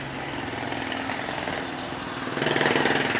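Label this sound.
engine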